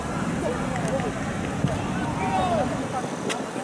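Scattered shouts and calls of football players across the pitch, with one sharp thud a little before two seconds in.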